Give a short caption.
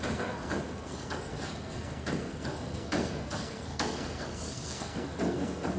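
Building construction site noise.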